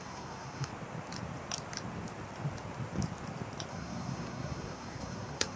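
Wood fire of burning logs crackling: a steady soft rush of flame with scattered sharp pops and snaps, a quick cluster a little before two seconds in and the loudest single pop near the end.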